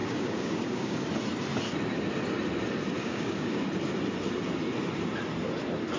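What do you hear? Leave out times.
Freight train of covered wagons rolling past close by.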